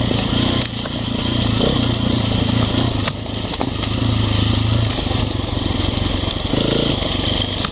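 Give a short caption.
Off-road motorcycle engine running over a rough, rocky trail, its note rising and falling with the throttle, with stones and debris clattering in sharp clicks throughout.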